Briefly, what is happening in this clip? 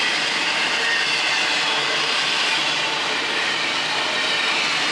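Freight cars of a Florida East Coast Railway train rolling steadily past on the track: continuous wheel-on-rail noise and clatter, with a faint high wavering squeal from the wheels.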